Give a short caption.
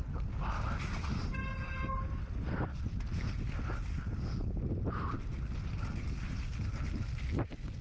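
Mountain bike descending a rough trail at speed: wind buffeting the microphone over the rumble and rattle of tyres and frame on rocks and roots.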